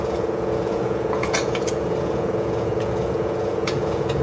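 A steep steel serving spoon clinking and scraping against an aluminium cooking pot while ladling out chicken-and-potato gravy, a few light clinks about a second in and one more near the end. Under it a steady mechanical hum, like a fan, runs throughout.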